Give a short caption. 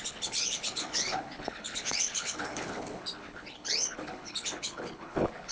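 Two caged red mosaic topaz canaries chirping in short, high twittering bursts on and off, with a few brief wing flutters as they move about the cage.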